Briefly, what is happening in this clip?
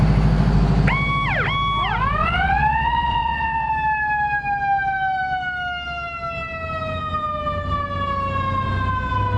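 Heavy fire-truck engines rumbling past at parade speed.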